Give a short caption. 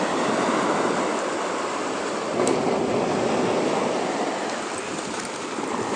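Small waves breaking and washing up a sand-and-pebble beach: a steady surf hiss that swells and eases.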